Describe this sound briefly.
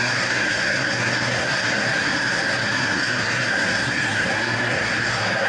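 Gas Gas EC300 enduro bike's single-cylinder two-stroke engine running hard while the bike is ridden along a dirt track, with a steady rush of wind and riding noise over the on-bike camera.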